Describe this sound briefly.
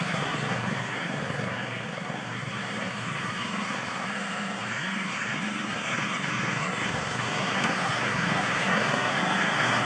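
Simplicity front-deck riding mower's engine running steadily as the mower drives over grass.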